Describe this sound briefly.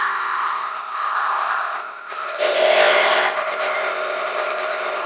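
Yamaha R3's parallel-twin engine through an aftermarket exhaust, heard from the rider's seat with wind rush: the revs fall as the bike slows for a corner.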